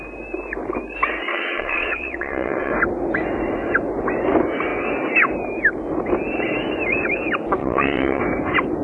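Falcon chick begging at the nest during a feeding: a run of high, repeated calls, about one a second, each half a second to a second long with pitch sliding at the ends, over a steady low rumble of wind or camera noise.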